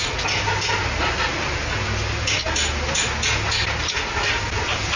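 Short wooden clacks and taps, several a second and coming in clusters, as grooved wooden blocks are shifted and pushed together by hand on a concrete floor, over a steady low hum.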